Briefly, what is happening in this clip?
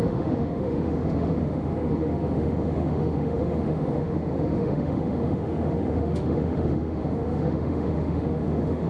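Airbus A320 cabin noise in flight, heard from a window seat over the wing: a steady wash of engine and airflow noise with a constant hum running through it.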